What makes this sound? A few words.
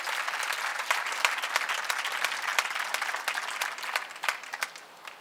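applause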